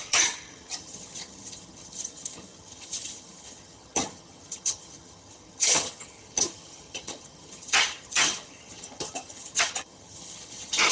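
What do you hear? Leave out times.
Wooden fence boards being knocked and broken apart by hand: irregular sharp knocks and cracks of wood.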